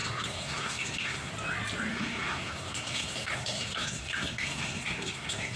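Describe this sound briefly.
Maida dough cup deep-frying in hot oil around a steel bowl mould: the oil sizzling and bubbling with a steady run of small crackling pops.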